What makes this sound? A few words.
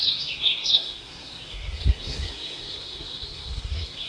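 bird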